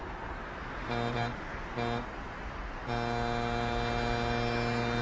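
A vehicle horn honking: three short honks, then one long held blast starting a little past halfway, over steady traffic noise.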